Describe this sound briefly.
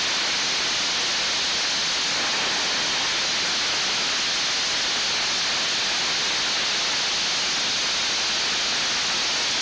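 F-18 Hornet's jet engine running at high power during a ground afterburner test: a loud, steady jet noise.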